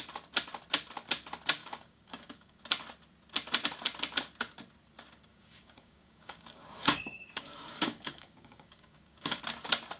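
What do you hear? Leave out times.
Manual typewriter typing in bursts of rapid key strikes with short pauses between them.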